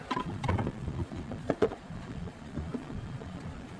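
Scattered light metal clinks and knocks, a few in the first two seconds with the loudest just before two seconds in, as a transfer case is handled and fitted into place by hand under the vehicle.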